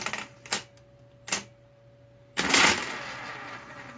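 Marchant EEG9 electric pinwheel calculator: a few sharp clicks as number keys are pressed, then, about two and a half seconds in, a loud burst of mechanical whirring and clicking that dies away as the motor turns the pinwheel drum through an addition cycle.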